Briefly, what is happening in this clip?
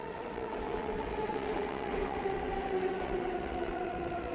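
R143 subway train pulling into the station and slowing: its AC traction motors whine in a couple of steady tones that fall slowly in pitch as it brakes, over the low rumble of the steel wheels on the rails.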